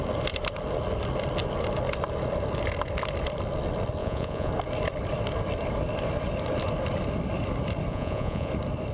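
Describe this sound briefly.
Steady rushing wind and tyre-on-road noise picked up by a GoPro camera mounted on a road bike ridden at speed, with scattered small clicks.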